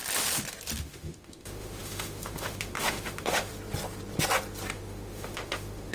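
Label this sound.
plastic bag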